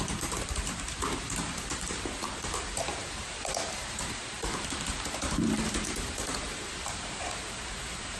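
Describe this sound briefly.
Laptop keyboard typing and computer mouse clicks: irregular, quiet taps and clicks.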